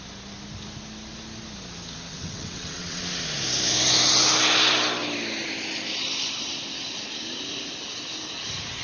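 A pickup truck driving past on the road. Its tyre noise swells to a peak about halfway through and then fades, while its engine hum drops in pitch as it goes by.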